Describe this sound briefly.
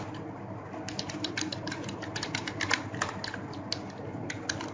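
Computer keyboard being typed on: faint, irregular keystroke clicks with a low steady hum underneath.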